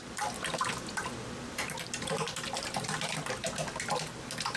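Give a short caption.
Dozens of cracked raw eggs poured from a stainless steel bowl into a large stainless steel pot, landing in quick, irregular wet splats and splashes.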